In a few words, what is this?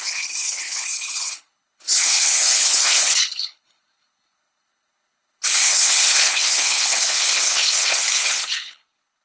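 spray can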